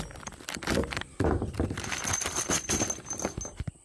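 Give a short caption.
Clear plastic bag of steel bolts, lock nuts and washers being picked up and handled, the loose hardware clinking and jingling inside while the plastic crinkles, in an irregular run of clicks and rustles.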